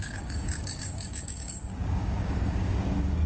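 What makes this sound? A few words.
bicycle bell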